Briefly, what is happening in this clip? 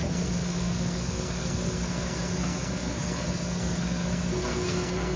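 Hitachi long-reach excavator working.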